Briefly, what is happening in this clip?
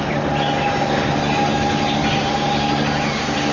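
Steady drone of ship engines, carrying several held tones at once, with scattered short bird chirps over it.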